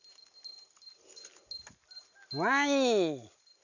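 A cow moos once, a single call of about a second that rises and falls in pitch, a little past the middle. Before it there is faint rustling of steps through dry stubble.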